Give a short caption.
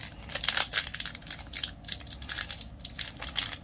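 Foil Pokémon booster pack wrapper crinkling and tearing as it is opened by hand, a run of irregular sharp crackles.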